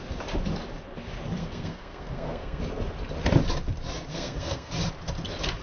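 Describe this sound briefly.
Utility knife sawing and slicing through corrugated cardboard refrigerator packing, with the cardboard scraping and rubbing as it is worked loose, broken by a few sharp knocks.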